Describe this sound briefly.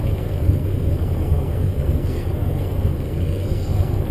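Cabin cruiser's engine idling, a steady low rumble.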